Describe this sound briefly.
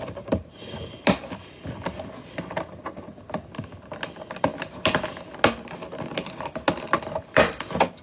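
Hard plastic Bakugan toy pieces and their packaging being handled: irregular clicks and taps, with a few sharper knocks, over a faint steady hum.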